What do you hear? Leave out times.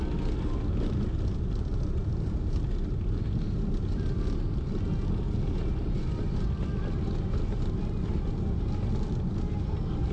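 Steady low rumble of wind buffeting an action camera's microphone during a fixed-gear bicycle ride.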